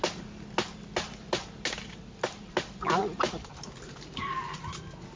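Machete chopping at the stalk of a nipa palm fruit bunch: a run of sharp strikes, about two a second, that stops about three and a half seconds in.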